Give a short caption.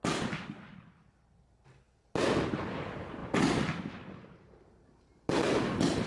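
Consumer aerial fireworks bursting overhead.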